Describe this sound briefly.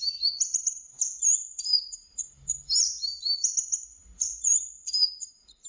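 Orange-headed thrush (anis merah) singing in the continuous 'teler' style.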